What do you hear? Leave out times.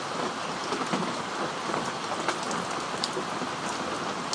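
Heavy rain falling steadily on a fabric umbrella overhead, with frequent sharp ticks of single drops striking close by.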